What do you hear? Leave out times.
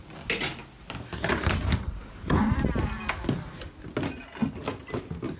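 Irregular footsteps and knocks of someone walking through rooms with a handheld camera.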